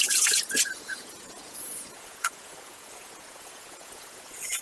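A silicone spatula stirring liquid batter in a stainless steel bowl, soft scraping and sloshing for under a second, then near silence with one faint click about two and a half seconds in.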